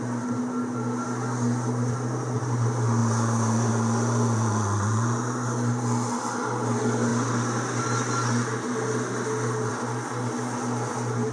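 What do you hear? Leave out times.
Skid steer's diesel engine running steadily under load while loading large square hay bales.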